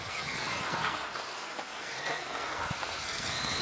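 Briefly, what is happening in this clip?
1/10-scale electric 4WD off-road RC buggies with 13.5-turn stock brushless motors racing around the track. Their motors whine in short rises and falls as the cars accelerate and brake, with a few sharp knocks over a noisy background.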